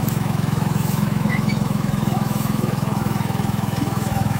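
Small engine of a tracked moose-hauling machine (a snowmobile-style track with steadying side wheels) running steadily under load as it drags a shot moose.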